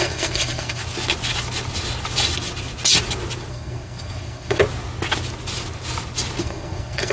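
A stack of glossy trading cards being handled and sorted by hand: cards slide and tap against each other in short rustles and clicks, the sharpest about two and a half seconds in.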